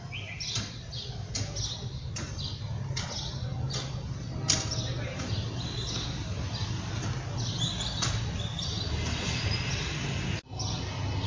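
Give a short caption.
Small birds chirping in short, irregular calls over a steady low rumble.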